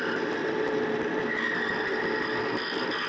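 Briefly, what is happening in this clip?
Boxford milling machine running.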